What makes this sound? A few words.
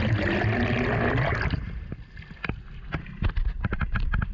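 outboard motor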